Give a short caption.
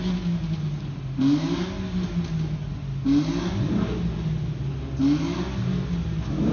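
A sports car's engine is revved again and again.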